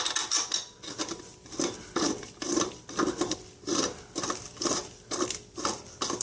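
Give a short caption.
Irregular metallic clinks, knocks and scrapes of the Ford 3000 tractor's power steering reservoir housing being worked by hand onto the pump over the filter.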